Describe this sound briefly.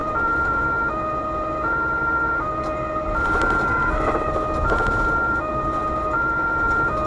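German two-tone emergency siren (Martinshorn) on a BVG overhead-line tower truck, heard from inside the cab.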